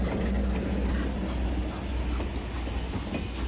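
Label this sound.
train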